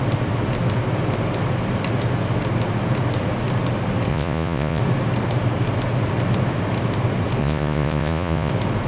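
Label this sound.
machine hum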